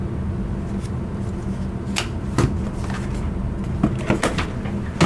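A handful of short, sharp clicks and taps from trading cards and hard plastic card holders being handled and set down, about six in all, the loudest near the end, over a low steady hum.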